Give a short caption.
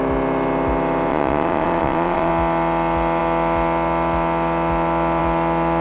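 AVL Racetech's 2-litre turbocharged hydrogen combustion engine running at a high, steady speed under full load on the dynamometer, heard from the test-cell control room.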